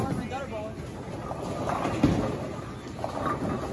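A bowling ball rolls down a wooden lane with a low rumble, and pins clatter sharply a little over two seconds in, over the chatter of a busy bowling alley.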